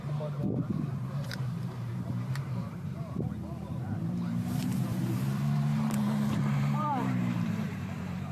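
ATV engine running steadily as the quad churns through a mud hole. The engine gets louder and higher about halfway through as the rider gives it throttle.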